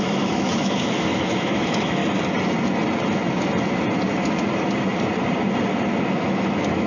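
Steady rushing wind and road noise heard inside a moving car's cabin in a storm, with scattered faint ticks.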